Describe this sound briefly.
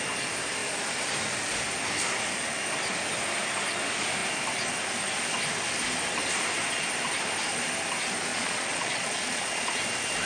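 Water-bottling plant machinery running: a steady loud hiss and hum with a faint constant whine and a few light clicks.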